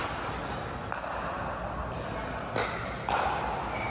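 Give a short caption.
Pickleball paddles striking the hard plastic ball during a rally.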